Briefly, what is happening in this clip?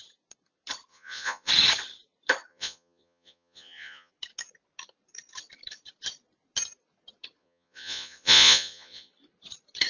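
Handheld Kodiklip fastening tool snapping clips onto the crossings of a fiber-reinforced polymer rebar grid.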